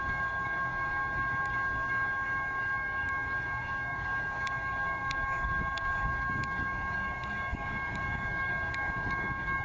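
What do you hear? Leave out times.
Railroad grade-crossing warning bells ringing without a break, giving a steady high clang over a low rumble.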